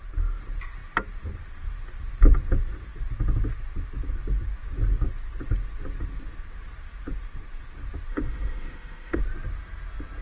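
Low rumble and irregular knocks of a handheld camera being carried and handled, with one louder knock about two and a half seconds in, over a faint steady hum.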